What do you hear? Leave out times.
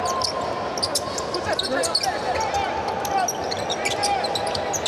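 Basketball game in an arena: the ball bouncing on the hardwood court, sharp squeaks and knocks from players' shoes, and scattered crowd voices.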